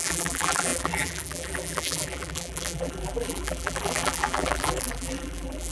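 Gloved hands shifting and pressing a doormat well tray with a steel frame into its bed of wet screed, making scraping and clicking noises. One cluster comes near the start and another about four seconds in.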